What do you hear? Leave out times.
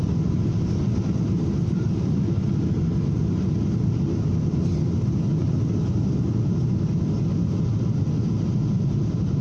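Airliner cabin noise during the takeoff roll and liftoff: the loud, steady, deep roar of the jet engines at takeoff power, heard through the fuselage, with a faint steady whine above it.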